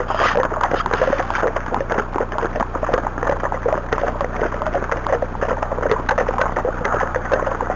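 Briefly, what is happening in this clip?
Wind and blowing snow buffeting the microphone of a rider-worn camera in a blizzard: a dense, steady crackling rush.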